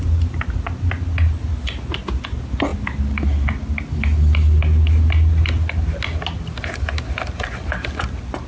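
Irregular small clicks and taps, several a second, over a low rumble of the phone being handled close to the microphone.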